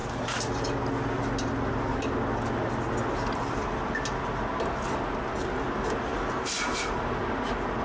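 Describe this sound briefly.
Power drill with a screwdriver bit driving screws into a microwave oven's metal chassis, refastening the magnetron. It runs in three short bursts, the motor's pitch rising as it spins up, with clicks and knocks of handling in between.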